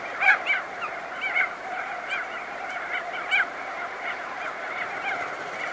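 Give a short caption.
A colony of crested auklets calling: a dense chorus of many short, rising-and-falling calls overlapping without pause.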